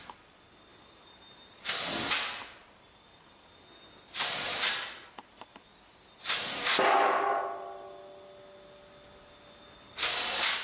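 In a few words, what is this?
compressed air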